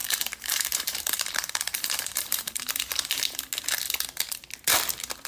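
Foil wrapper of a Panini Select football card pack crinkling as it is handled and torn open, with a louder rip of the foil about four and a half seconds in.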